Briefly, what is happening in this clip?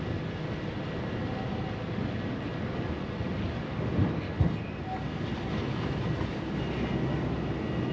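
A rail vehicle, such as a tram or train, running on its rails with a steady high whine over the rumble.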